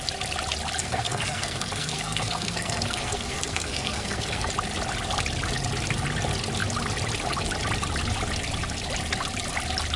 teltow, marktplatz: brunnen - the city, the country & me: fountain
the city, the country & me: october 1, 2011
Teltow, Germany